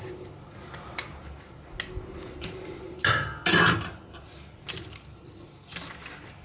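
A sharp metallic click and then a louder ringing clink and rattle about three and a half seconds in, as a soldering iron is dropped into its coiled metal stand. Small clicks and knocks of hard plastic toy parts being handled run around it.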